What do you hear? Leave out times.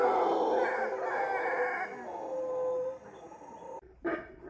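Howler monkeys howling.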